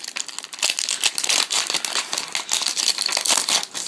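Foil wrapper of a Pokémon trading-card booster pack crinkling and tearing as it is pulled open by hand, a dense run of crackles.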